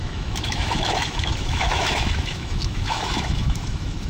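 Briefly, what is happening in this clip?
Water sloshing and splashing unevenly as people wade and work a net and bamboo fish trap in thigh-deep floodwater, over a steady low rumble.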